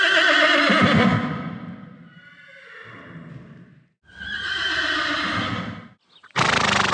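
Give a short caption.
Horses neighing.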